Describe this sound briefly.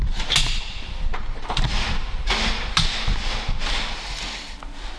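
Hand tools and small metal parts clicking and knocking against a brake caliper held in a bench vise, a string of separate sharp knocks.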